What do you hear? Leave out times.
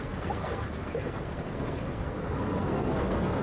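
Ocean surf: waves washing in, swelling and slowly fading away again.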